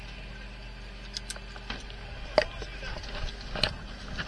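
Fishing boat's engine idling steadily, with a sharp knock about two and a half seconds in and a few louder clattering knocks near the end.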